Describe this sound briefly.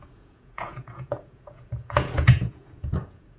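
Irregular clicks, knocks and scrapes of hard plastic as a Braun Satin Hair 7 hair dryer is handled and its plastic housing is pried apart at the handle with a plastic pry tool.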